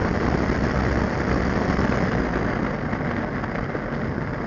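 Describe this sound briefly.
Electric motor and propeller of a FlyZone Cessna 182 RC model starting suddenly and running steadily as the model taxis over asphalt, heard from an onboard camera.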